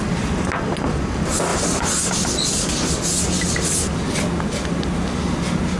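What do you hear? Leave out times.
Metal tongs clicking and knocking against food and a cutting board while grilled food is arranged, over a steady low kitchen hum.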